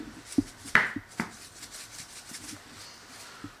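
A salt shaker being shaken over a bowl of beaten egg: three short taps about half a second apart, then a few faint small knocks of handling.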